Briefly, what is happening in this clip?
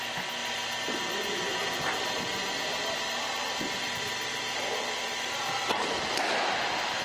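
An engine running steadily.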